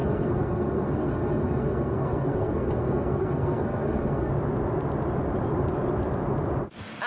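Steady, even roar of an airliner cabin in flight, the jet engine and airflow noise sitting low. It cuts off abruptly about six and a half seconds in.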